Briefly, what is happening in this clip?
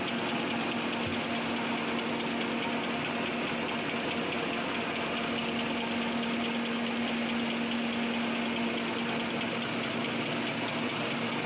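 Double-deck automatic serviette folding machine running at production speed: a steady, loud mechanical clatter and whir from its rollers and folding units, with a steady hum underneath.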